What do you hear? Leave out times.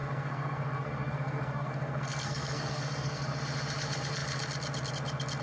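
Wood lathe's electric motor running with its step pulley spinning, while a hand-held tool is pressed against the pulley to true and clean its JB Weld repair, scraping steadily.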